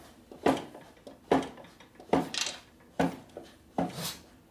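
Metal clanks from a wrench working to turn a motorcycle V-twin over by hand, five strikes at an even pace of a little under one a second, each ringing briefly.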